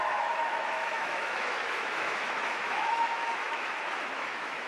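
Theatre audience applauding steadily after the final bow.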